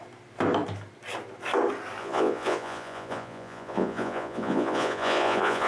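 Rigid clear plastic clamshell packaging crackling, rubbing and knocking as it is handled and pulled apart, starting about half a second in, in irregular bursts.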